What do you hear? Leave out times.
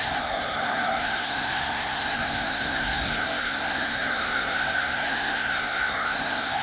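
FPV quadcopter's brushless motors and propellers buzzing loudly, heard from the camera on board, the pitch wavering gently up and down.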